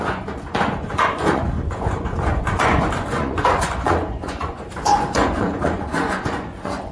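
Hand tools working on corrugated iron sheeting: irregular metallic clicks, knocks and scraping, with a sharp knock about 3 seconds in and another a couple of seconds later.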